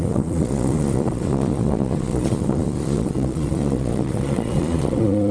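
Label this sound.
motorcycle exhaust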